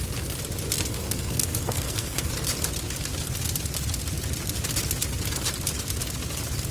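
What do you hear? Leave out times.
Burning wood fire, its logs crackling and spitting in a constant stream of sharp pops over a steady low rumble of the flames.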